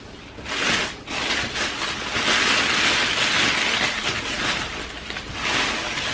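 Tissue paper rustling and crinkling in uneven surges as a pair of trainers is unwrapped from its shoebox.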